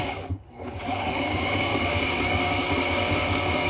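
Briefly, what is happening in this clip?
Electric sewing machine stitching through layered textured vinyl, running in a steady fast stitch.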